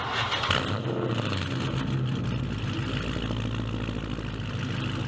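Chrysler 300C's swapped-in 6.1L SRT8 Hemi V8 idling steadily through its upgraded exhaust.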